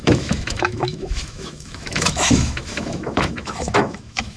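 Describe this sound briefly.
Irregular knocks, bumps and handling noise from movement in a small aluminum boat.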